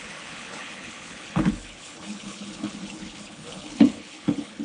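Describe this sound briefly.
Kitchen faucet running steadily into a stainless steel sink, the water splashing through a plastic colander as boiled beef liver is rinsed by hand. Several sharp knocks sound over it.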